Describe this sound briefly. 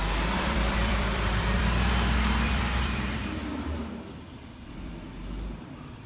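Mack LE garbage truck with an Amrep automated side loader running on natural gas.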